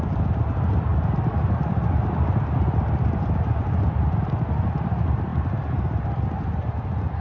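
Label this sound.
horse hooves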